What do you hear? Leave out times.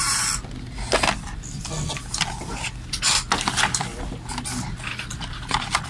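Plastic shrink wrap being picked at and peeled off a CD box set.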